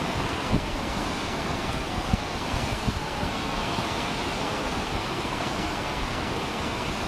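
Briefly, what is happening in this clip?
Heavy surf breaking and churning against a rocky shore, a continuous rush of waves and foam.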